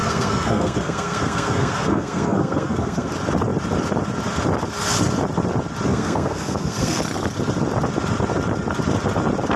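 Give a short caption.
TVS King Deluxe three-wheeler's single-cylinder four-stroke engine running under way, with road and rattle noise inside the cab. A faint whine rises slowly in pitch as the vehicle speeds up gradually.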